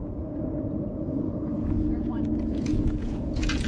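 Steady low hum of a bass boat's electric trolling motor under low wind rumble on the microphone, with a few sharp clicks near the end.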